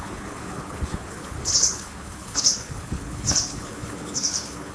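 A small bird calling four times, about once a second, in short high-pitched notes, over a low steady rumble of background noise.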